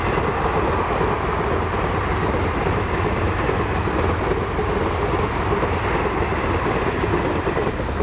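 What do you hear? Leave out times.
EMD WDP4-series diesel locomotive passing at speed with a passenger train.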